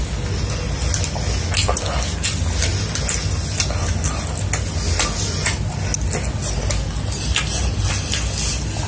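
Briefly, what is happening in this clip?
Close-miked chewing mouth sounds while eating chili chicken and fried rice: irregular sharp, wet clicks and smacks, over a low steady hum.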